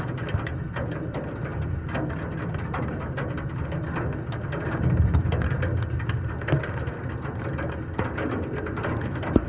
Anyksciai, Lithuania, new bridge
new, still closed for passangers, metallic bridge through river Sventoji. drizzle rain. contact microphones on the construction